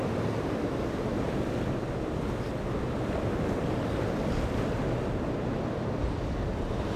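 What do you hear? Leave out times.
Steady rush of surf and boat wake spray with wind buffeting the microphone, over a low steady drone from the passing boats' engines.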